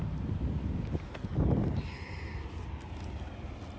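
Wind buffeting a phone's microphone outdoors: a low, unpitched rumble that surges in a strong gust about one and a half seconds in.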